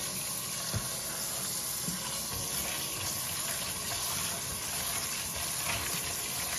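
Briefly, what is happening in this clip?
Tap water running hard into a metal pot in the sink while a hand swirls and rinses raw blue crabs.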